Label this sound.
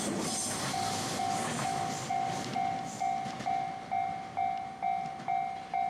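train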